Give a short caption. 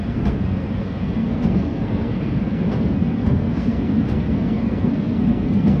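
Running noise of a 485-series electric train heard from inside its front cab: a steady low drone of wheels on rail and running gear, with a few faint irregular clicks.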